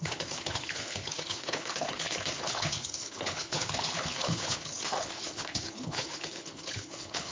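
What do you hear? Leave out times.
Wire whisk beating a thin batter in a stainless steel bowl, its wires clattering and scraping rapidly against the metal sides.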